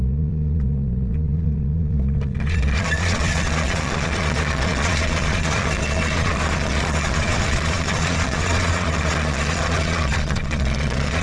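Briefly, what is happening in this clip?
Anchor chain paying out through a bow windlass.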